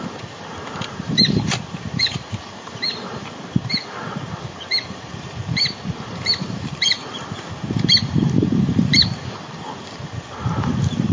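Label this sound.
bird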